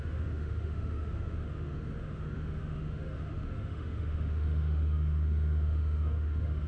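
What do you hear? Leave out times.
Street traffic.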